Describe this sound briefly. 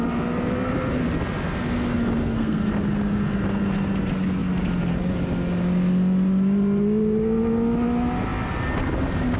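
Onboard sound of a motorcycle engine running hard on a racetrack, its note rising and falling slowly several times over a steady rush of wind noise.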